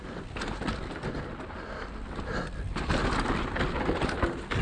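Mountain bike rolling fast over a rough dirt trail: tyres crunching on loose stones and dirt, with frequent sharp knocks and rattles from the frame and chain as it hits bumps, over a low rumble of wind on the microphone.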